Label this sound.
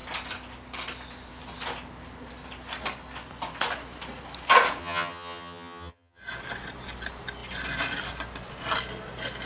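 ladder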